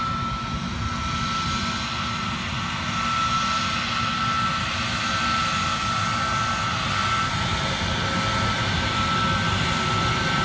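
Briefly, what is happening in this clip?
Jet engines of an ANA twin-engine airliner running at low taxi power: a steady high-pitched whine over a low rumble and hiss, growing gradually louder as the aircraft comes closer.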